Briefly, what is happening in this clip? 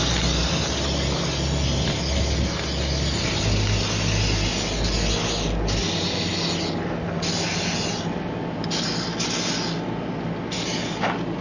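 Aerosol corrosion-protection spray hissing from a straw-nozzle can as it coats an outboard engine's parts. It runs as one long continuous spray.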